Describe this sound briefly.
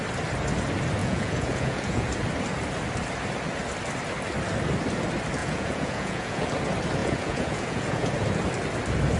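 Heavy rain falling steadily.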